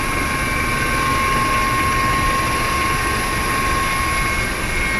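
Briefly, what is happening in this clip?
Helicopter running in flight, heard from the open side door of its cabin.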